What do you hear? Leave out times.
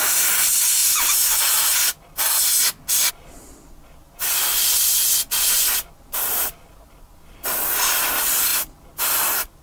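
Gravity-feed airbrush spraying paint: a high hiss of air and paint that stops and starts many times in short bursts, with a few longer breaks.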